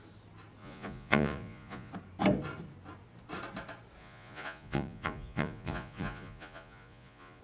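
Metal turbocharger parts being worked into place by hand in a diesel engine bay: irregular clunks and scrapes of metal on metal. The loudest clunk comes about one and a half seconds in, and there is a run of them near the end.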